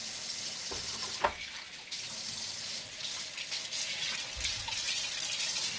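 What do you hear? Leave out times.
Cold water running steadily from a kitchen tap into a sink as pork spare ribs are rinsed under it, with a few light knocks from handling the meat.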